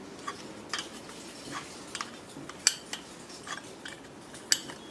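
Small wrenches clicking and clinking against the adjusting screw of an S&S Quickee adjustable pushrod as it is turned out, wrench repositioned on the flats: light, scattered metal ticks, with two sharper clicks about three and about four and a half seconds in.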